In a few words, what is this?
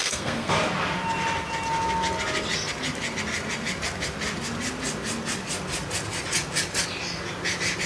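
paintbrush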